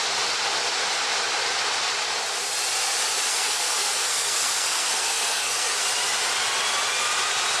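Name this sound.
jet engine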